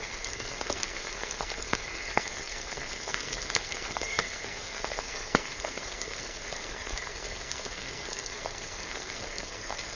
[pl] Smażenie jajecznicy na maśle
V4V
[eng] Frying scrambled eggs in butter
V4V rulez